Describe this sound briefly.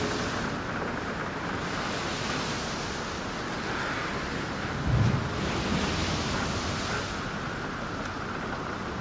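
Stormy lake sound: a steady rush of wind and water.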